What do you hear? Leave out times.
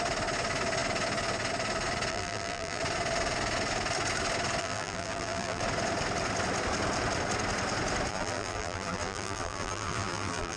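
A 7¼-inch gauge miniature steam locomotive running along the track, heard close up from the engine: steady running noise of the loco and its wheels on the rails.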